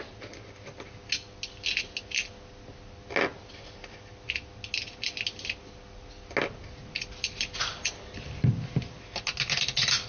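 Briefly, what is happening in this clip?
Irregular small clicks, taps and light metallic rattles of close-up handling.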